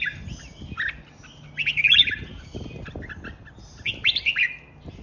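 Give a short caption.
Caged red-whiskered bulbul singing.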